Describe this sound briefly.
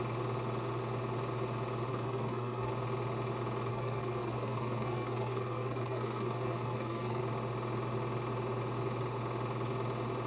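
Home-movie film projector running: a steady mechanical clatter and whir from the motor and film transport.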